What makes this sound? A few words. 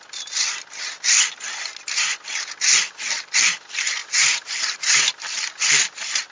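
hand saw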